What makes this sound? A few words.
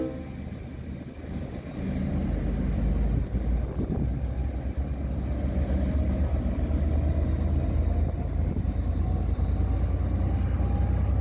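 train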